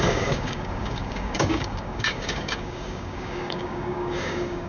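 Ignition key and its key ring jangling and clicking in a VW Crafter van's ignition switch as the key is turned to the on position, a few sharp clicks with one louder click about one and a half seconds in. A faint steady hum follows as the ignition comes on.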